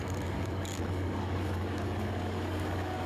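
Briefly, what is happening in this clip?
Tri-Rail commuter train's horn sounding a series of blasts as it runs into a grade crossing: several short and medium blasts.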